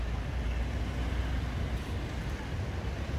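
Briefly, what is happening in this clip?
Busy road traffic, mostly motorbikes and scooters.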